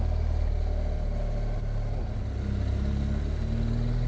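BMW R1200GS boxer-twin engine running steadily at riding speed, under a heavy low rumble of wind.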